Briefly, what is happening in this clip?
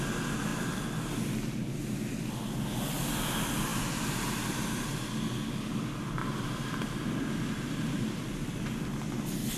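Brush bristles and fingers drawn through long, dry hair: a soft rustling hiss that swells with each slow stroke.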